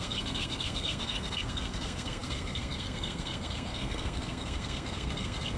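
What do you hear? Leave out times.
Outdoor ambience: a steady, fast high-pitched chirring.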